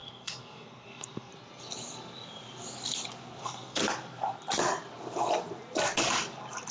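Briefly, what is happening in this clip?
Fingerboard clacking and scraping over cardboard ramps and a wooden tabletop: a run of sharp taps and knocks from the board's tail and wheels.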